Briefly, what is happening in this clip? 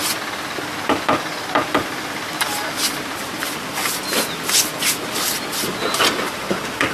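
Paintbrush working white paint onto a concrete counter leg.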